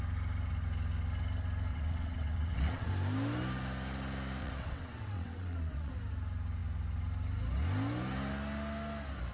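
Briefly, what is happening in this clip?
Air-cooled Porsche 911 flat-six running steadily at idle.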